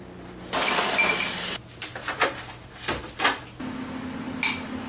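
Household handling sounds. A light switch clicks at the start, a rush of noise comes about a second in, and a few short knocks follow. Near the end, over a steady low hum, a spoon clinks once against a cereal bowl.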